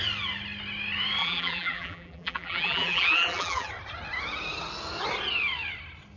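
Traxxas Slash RC truck's Velineon 3500 brushless motor whining as it is driven past, in three surges that rise and drop sharply in pitch as the throttle is applied and released, then fading away. The motor's rotor was rubbing inside the can after a bearing failure, which made the truck drag as if braking whenever the throttle was let off.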